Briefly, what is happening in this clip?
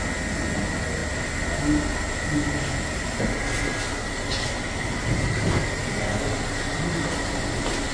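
Steady room ambience of a barbershop: a constant high-pitched whine and a low rumble, with a few faint clicks now and then.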